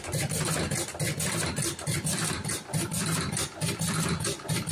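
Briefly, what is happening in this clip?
Electric thick-cigarette rolling machine running continuously, its injector mechanism clattering in a fast, even rhythm as it packs tobacco into paper tubes.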